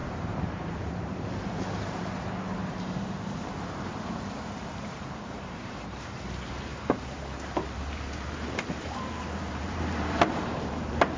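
Water poured from a bucket and a watering can onto a hot iron tyre on a wooden cart wheel, splashing and hissing as it cools and shrinks the tyre onto the wheel. A few sharp knocks come in the second half.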